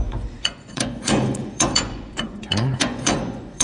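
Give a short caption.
Sharp metal clinks and taps of a wrench working a nut onto a radiator mounting bolt, coming at irregular intervals.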